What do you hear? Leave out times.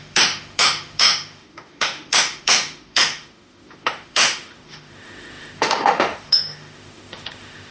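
Hammer tapping a steel roll pin into a shaft in a Harrison M300 lathe apron: sharp metallic blows with a short ring, in groups of two to five quick strikes with pauses between.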